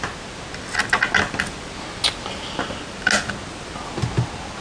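Small clicks and taps of handling an audio cable and plugging a 3.5 mm jack into an amplifier's line-in socket. There is a quick run of taps in the first half, and the loudest sound is one sharp click a little past halfway.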